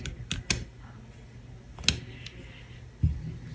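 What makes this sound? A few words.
pliers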